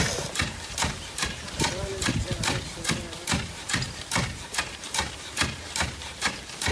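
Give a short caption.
Two long wooden pestles pounding pearl millet (mahangu) in a wooden mortar, striking in turn.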